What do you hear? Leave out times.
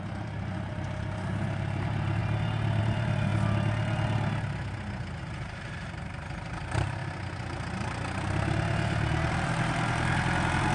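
Mercedes-Benz MB-trac 900 turbo's turbocharged six-cylinder diesel running under load while pulling a tine cultivator through stubble.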